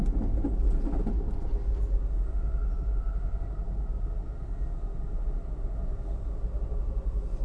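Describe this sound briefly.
Amtrak Empire Builder passenger train running at speed, heard from inside the coach: a steady, deep rumble of the car on the rails.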